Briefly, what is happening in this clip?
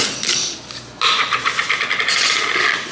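Dishes and cutlery clinking and clattering: a long run of separate knocks and clinks, as from kitchenware being handled.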